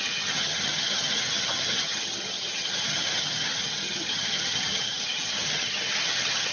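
Sawmill band saw cutting a slab off a timber: a steady loud hiss over an even low hum from the machine.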